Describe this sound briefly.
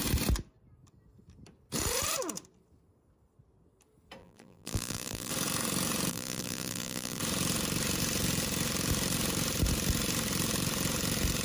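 Impact wrench hammering in five bursts as it runs bolts out of the cylinder head of a John Deere 2010 tractor engine.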